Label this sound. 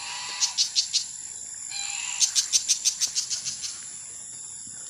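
insects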